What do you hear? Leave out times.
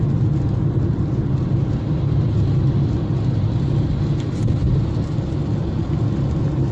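Steady road and tyre noise heard from inside a moving car on a wet road.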